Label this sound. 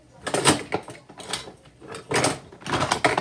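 kitchenware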